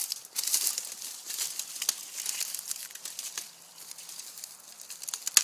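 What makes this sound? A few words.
rustling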